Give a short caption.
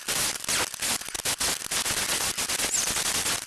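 Cordless drill boring through the aluminium splice plates of a wing spar: a steady hiss broken by irregular crackles as the bit cuts the metal.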